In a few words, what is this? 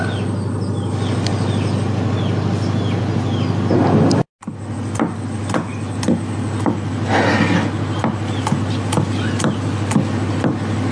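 mortar and pestle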